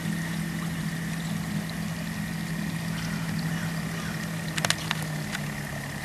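Outboard motor running steadily at low speed as a boat motors slowly past, a constant pitched drone. A few sharp clicks come about four and a half seconds in.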